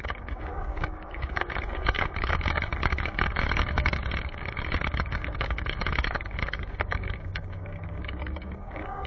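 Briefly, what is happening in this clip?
Wind buffeting and a deep road rumble on an action camera's microphone as it travels along pavement, with many small rattles and knocks mixed in.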